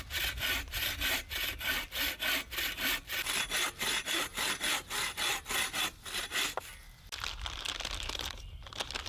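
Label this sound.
hand saw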